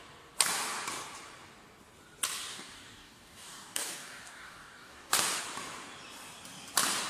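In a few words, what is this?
badminton racket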